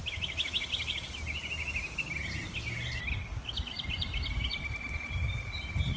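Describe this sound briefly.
Songbirds chirping and trilling in short repeated phrases over a steady low background rumble.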